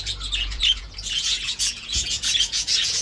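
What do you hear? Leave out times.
A flock of budgerigars chattering and warbling without a break.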